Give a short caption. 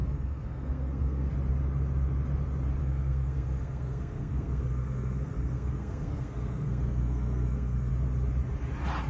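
Steady low rumble of a car driving at road speed, heard from the moving car.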